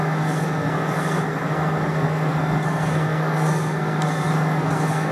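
Metal lathe running with a steady hum while a hand file is drawn across the spinning steel workpiece, a rasping scrape with each repeated stroke as the turned surface is smoothed.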